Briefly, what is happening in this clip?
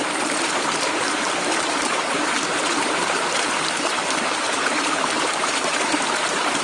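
Shallow stream water rushing and splashing past a weedy bank close by, a steady, unbroken noise.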